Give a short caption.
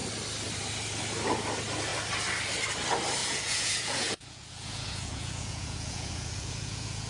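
Self-service car wash pressure-washer wand spraying a high-pressure water jet: a steady hiss with a steady low hum underneath.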